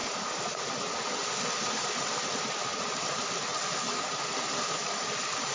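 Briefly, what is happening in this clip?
Shallow stream running over rocks.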